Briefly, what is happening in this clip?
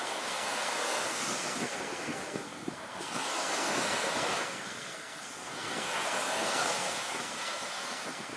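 Sea waves breaking on a beach again and again.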